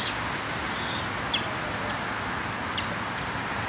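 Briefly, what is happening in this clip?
Birds chirping.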